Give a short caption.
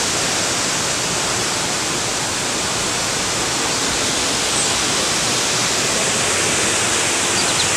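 Steady rushing noise of wind through tall leafy plants.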